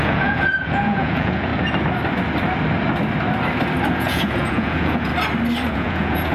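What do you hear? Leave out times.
Volvo EC330BLC tracked excavator with its diesel engine running steadily under load as the machine moves.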